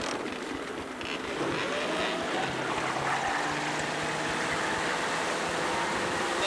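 Towing motorboat's engine opening up to pull a water skier from the water: it rises in pitch about one and a half seconds in and then holds a steady drone, over wind on the microphone and rushing water.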